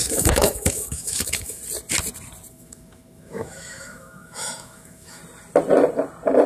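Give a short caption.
Rustling and knocking of the recording device being handled.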